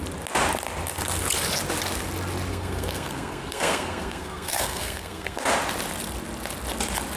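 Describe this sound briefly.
Plastic bubble-wrap packaging and packing tape crackling, rustling and tearing as a parcel's tape is slit and pried open with a pointed tool, in irregular crackles and short rips.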